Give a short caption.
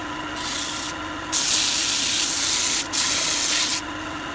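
Sandpaper hissing against a turned pine vase spinning on a wood lathe, hand-sanding the workpiece, with several brief breaks when the paper is lifted off. Under it runs the steady hum of the lathe.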